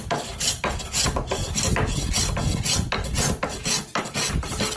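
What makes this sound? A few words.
hand plane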